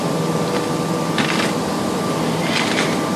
Bylo půl na půlnoc a bylo to krásné
Jihomoravský kraj, Jihovýchod, Česká republika, 10 April 2020, 23:30